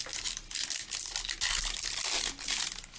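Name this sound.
card pack wrapper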